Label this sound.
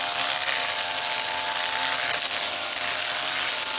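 brush cutter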